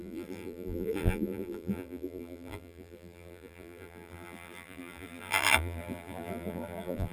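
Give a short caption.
Water trickling and gurgling in an aquaponics fish tank.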